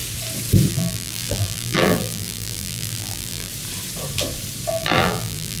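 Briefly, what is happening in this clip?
Wooden spatula clacking and scraping in a nonstick frying pan as sweet corn, bell peppers and onion are stir-fried, over a light sizzle. The clacks come irregularly throughout.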